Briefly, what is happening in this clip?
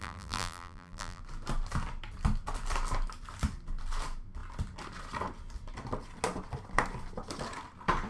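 Hockey card packs' plastic wrappers being torn open and crinkled by hand, with cardboard box and pack handling making small clicks.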